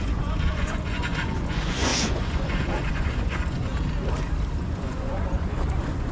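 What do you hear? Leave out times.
Wind buffeting the microphone with a steady low rumble.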